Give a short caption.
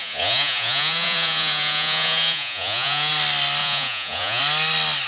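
Husqvarna two-stroke chainsaw cutting deep into a large log.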